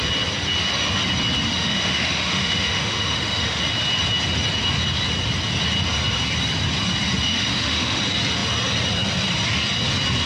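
Jet aircraft engines running steadily: a rushing noise with a high whine of several steady tones above it.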